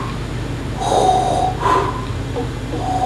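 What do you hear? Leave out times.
Darth Vader-style respirator breathing.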